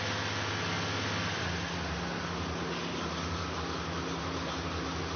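1985 Corvette's 5.7-litre V8 idling steadily with the air conditioning running. Its low hum changes slightly about one and a half seconds in.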